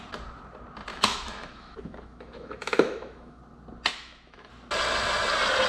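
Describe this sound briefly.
Plastic motorcycle fairing panels being handled and pressed onto the bike's frame: scattered clicks and knocks of plastic.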